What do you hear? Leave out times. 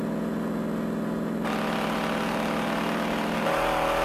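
Two big V8 muscle cars at high speed, a 1968 Ford Mustang GT 390 and a 1968 Dodge Charger, their engines droning steadily and switching pitch as the sound cuts between the cars.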